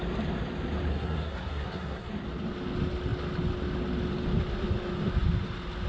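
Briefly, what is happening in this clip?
Wind rumbling and buffeting on the microphone over a steady background of outdoor noise, with a constant mid-pitched hum, typical of pumps or water running in a fish-hatchery raceway.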